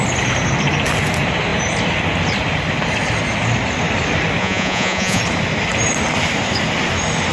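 Steady distant rumble of traffic and industry with a low hum, and a few faint footsteps on concrete.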